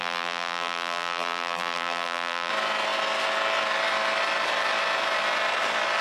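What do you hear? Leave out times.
Rally car's engine running hard at high revs on a gravel stage, heard inside the cabin, over a steady rush of road noise.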